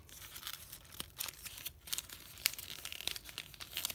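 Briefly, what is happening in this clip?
Origami paper crinkling and rustling in short, irregular crackles as it is creased and folded by hand into an inside reverse fold.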